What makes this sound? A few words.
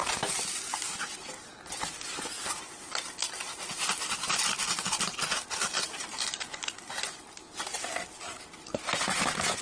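utility knife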